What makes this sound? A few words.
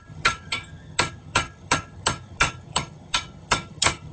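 hammer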